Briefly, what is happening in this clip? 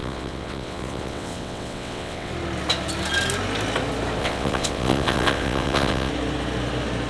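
A John Deere skid loader's diesel engine runs steadily, its pitch rising and falling as the grapple works.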